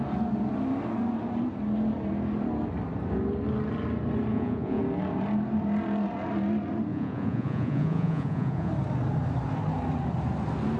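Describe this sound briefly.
Several BriSCA F1 stock cars' V8 engines running hard as they lap the track, a loud, continuous mix of engines whose pitch rises and falls as the cars accelerate and pass.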